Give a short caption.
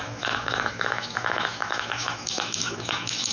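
Kitten suckling milk from a nursing bottle's rubber teat.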